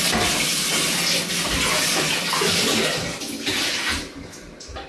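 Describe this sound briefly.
Tap water running into a kitchen sink while dishes are washed by hand, with clinks and knocks of crockery and pots.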